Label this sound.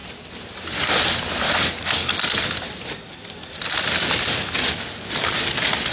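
dry leaves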